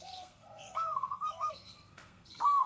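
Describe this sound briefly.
Zebra dove (perkutut) singing.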